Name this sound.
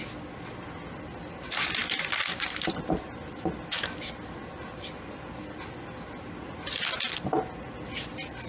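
paper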